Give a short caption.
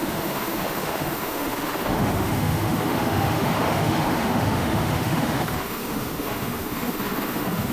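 Sikorsky MH-60 Seahawk helicopter close by, hovering and setting down on a ship's flight deck: loud, steady rotor and turbine noise.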